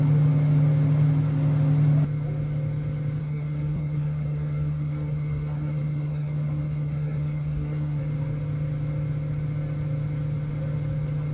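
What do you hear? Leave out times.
Robotic friction stir welding machine running with a steady mechanical hum as its rotating pin tool welds the metal seam of a rocket stage adapter.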